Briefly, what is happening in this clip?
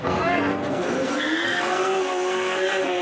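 A car doing a street burnout.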